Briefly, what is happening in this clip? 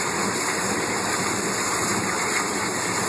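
Steady rushing noise of a burning propane tank's jet of flame together with the fire hose streams of water sprayed onto it.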